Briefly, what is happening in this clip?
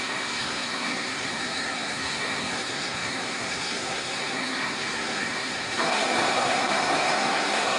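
Craft heat gun blowing steadily, drying the wet stain layer on a paper playing card.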